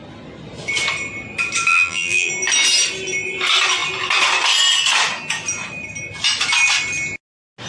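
A run of ringing clinks and chimes, several sharp strikes that each ring on, busiest in the middle, with the sound cutting out completely for a moment near the end.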